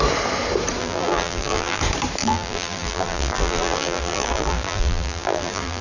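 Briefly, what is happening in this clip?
Steel nails being pushed between the coils of a new HWH hydraulic-jack coil spring, giving irregular metallic clicks and scrapes.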